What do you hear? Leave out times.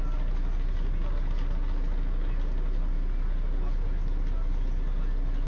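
Bus engine idling with a steady low drone under the chatter of a crowd of passengers aboard.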